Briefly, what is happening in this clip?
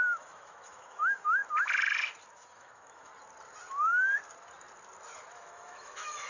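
Young quail calling in a pen. There are clear whistled peeps.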